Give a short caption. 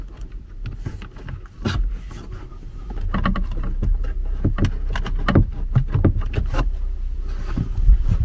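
Hands rustling and tugging a cloth-wrapped wiring harness and plastic plug connectors inside an open dashboard cavity.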